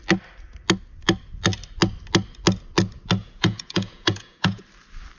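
A wooden baton striking the spine of a TOPS Brothers of Bushcraft fixed-blade knife, about three sharp knocks a second, driving the blade down into a log along a half-depth saw cut to split out a notch. The knocks stop about a second before the end.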